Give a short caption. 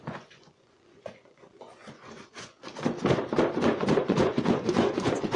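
Packing tape and clear plastic wrapping being cut and torn off a cardboard carton.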